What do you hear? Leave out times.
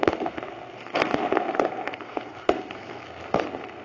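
Aerial consumer fireworks bursting.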